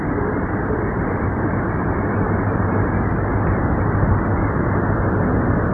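Steady running noise of a moving passenger train heard from inside the carriage: an even rumble and rushing of wheels on rail, with one short click just after the start.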